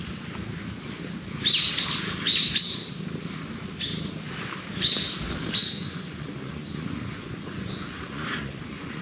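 Small bird chirping: short high rising chirps, a quick run of four or five about one and a half seconds in, then single chirps around three and a half, four and a half and five and a half seconds in, growing fainter after that, over a steady low hum.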